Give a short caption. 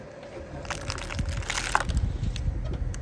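Plastic toy cracking and crackling under a car tyre as the car rolls over and off it.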